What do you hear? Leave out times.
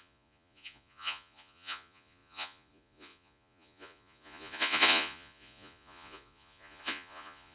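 Close-up chewing and crunching of crisp raw vegetables.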